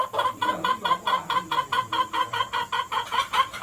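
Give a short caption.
Chickens clucking.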